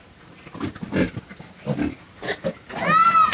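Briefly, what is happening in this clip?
Pigs grunting in short, low bursts.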